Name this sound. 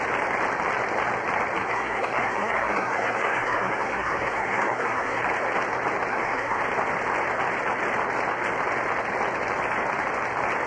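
applause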